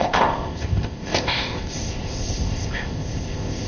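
A few light knocks and clicks of kitchen containers being handled on a counter while a cup of sugar is fetched, over a faint steady low hum in the second half.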